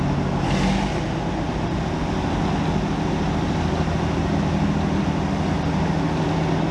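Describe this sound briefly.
Heritage diesel locomotive's engine running steadily, a low hum of several engine tones.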